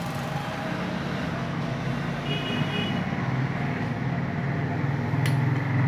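Low steady rumble that swells near the end, with two short light clicks near the end.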